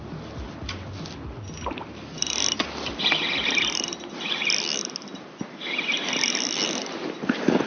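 Spinning reel's drag ratcheting out line in three loud bursts of fast clicking, about two, four and five and a half seconds in, as a hooked trout pulls against it, with fainter reel clicks before them.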